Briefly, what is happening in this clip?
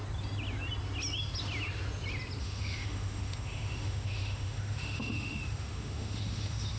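Songbirds singing fast, trilled songs, several times over, above a steady low rumble of open-field background noise.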